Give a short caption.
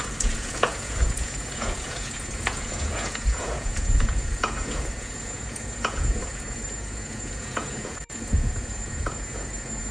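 Garlic butter sizzling gently on low heat in a non-stick pan as cooked lobster halves are laid in and moved with a wooden spoon, with scattered clicks and knocks of shell and spoon against the pan.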